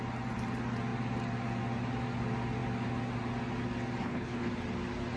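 Steady mechanical hum of a running household appliance motor, such as a fan or air conditioner, holding one even pitch throughout.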